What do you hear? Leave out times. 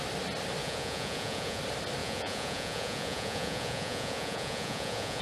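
Water pouring over a small concrete weir in a steady, unbroken rush.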